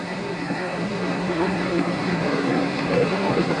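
A steady low hum under faint, indistinct voices from the press room audience, the murmur growing a little louder toward the end.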